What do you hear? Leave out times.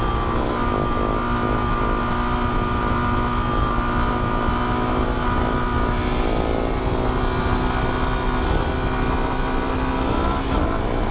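Suzuki DR-Z400 supermoto's single-cylinder four-stroke engine pulling away under hard acceleration.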